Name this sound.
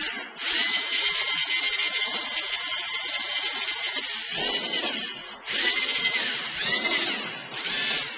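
robot motor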